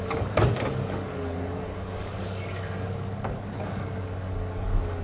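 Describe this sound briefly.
Electric motors of a Huina 1580 RC excavator whining steadily as it digs and swings its bucket, the pitch shifting a little.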